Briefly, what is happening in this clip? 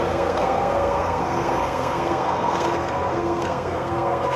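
Diesel engine of asphalt-paving machinery running steadily at a constant speed.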